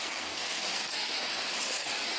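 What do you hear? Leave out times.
Small waves breaking and washing over the shallows at the water's edge of a sandy beach: a steady hiss of surf.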